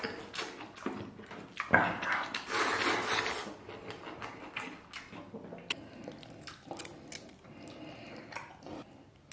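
Chopsticks clicking and scraping against a ceramic rice bowl as rice is eaten from it. The clatter is busiest and loudest from about one and a half to three and a half seconds in, then thins to scattered clicks.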